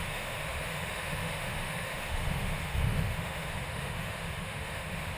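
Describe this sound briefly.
Wind buffeting the microphone of a camera mounted on a moving car, a rough uneven rumble over the steady rush of wind and road noise.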